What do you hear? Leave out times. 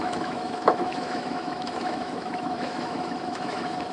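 Small boat's motor running steadily with a constant tone, while a rope is hauled in by hand.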